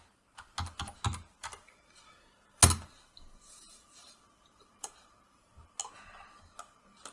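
Computer keyboard and mouse clicks, scattered and irregular, with one louder click about three seconds in.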